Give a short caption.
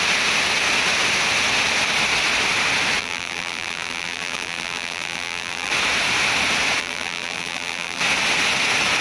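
Rain falling heavily and steadily: an even hiss of water.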